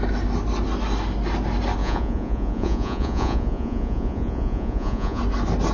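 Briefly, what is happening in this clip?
Kitchen knife cutting through soft bread-roll dough and scraping the work surface beneath in repeated strokes.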